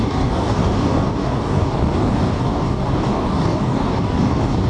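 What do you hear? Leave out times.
Westland Lysander's radial engine and propeller running steadily, heard from inside the cockpit with wind noise, as the aircraft flies low on its landing approach.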